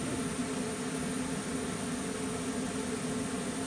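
Steady hum and fan noise from a MIG welding machine that is switched on and idling, not welding.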